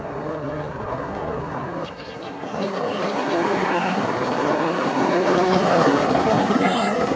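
Steady outdoor noise, then a van engine running as the van pulls up, its pitch slowly sinking as it slows, with birds chirping.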